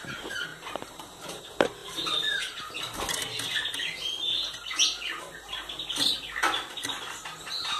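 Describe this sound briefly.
Cage finches giving short, soft chirps, mixed with scattered small clicks and rustles of movement in the wire cage.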